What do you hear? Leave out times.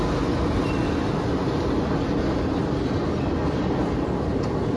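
Heavy machinery running with a steady noise.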